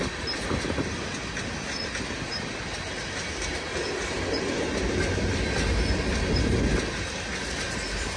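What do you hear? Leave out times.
Freight train's tank cars and covered hoppers rolling past, a continuous rumble of steel wheels on rail.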